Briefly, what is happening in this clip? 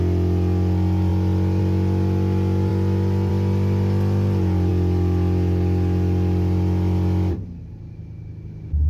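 Supercharged, cammed 5.7 Hemi V8 of a 2011 Ram 1500 R/T at full throttle on a drag-strip pass, buried in heavy wind rush on an outside-mounted microphone.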